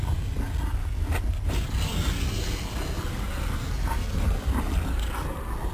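Volcano erupting and throwing up glowing lava: a steady, deep rumble with a rushing roar over it.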